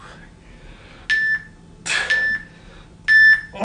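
Phone interval-timer app beeping three times, about a second apart, counting down the last seconds of a work interval. Between the beeps a man is breathing hard through a crunch exercise, and he lets out a short "oh" at the end.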